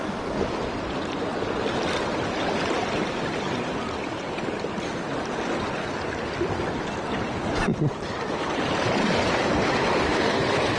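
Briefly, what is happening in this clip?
Small waves washing over the rocks at the water's edge, with wind buffeting the microphone.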